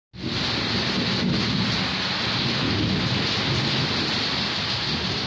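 Steady heavy rain hiss with a low rolling thunder rumble underneath, cut off briefly just after the start before resuming.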